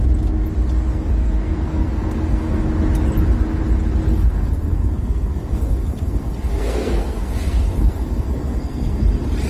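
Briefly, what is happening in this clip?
Car interior road noise while driving: a steady low rumble of the engine and tyres on the asphalt, with a faint engine hum.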